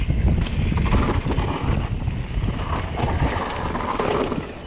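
Wind buffeting the microphone of a camera on a moving mountain bike, over the rumble of tyres on a dirt trail and light rattles and clicks from the bike.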